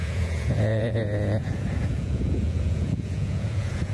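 Wind noise rumbling on the microphone of a handheld camera carried outdoors, with a short wavering pitched sound about a second in.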